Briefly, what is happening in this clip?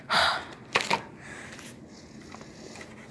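Handling noises.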